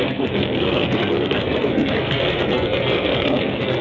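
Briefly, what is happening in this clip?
KiHa 40 diesel railcar's engine running steadily, heard from inside the cab as the railcar travels along the track.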